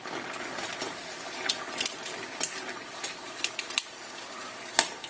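Water boiling hard in a frying pan: a steady bubbling hiss with scattered sharp pops and clicks, the loudest about four and a half seconds in.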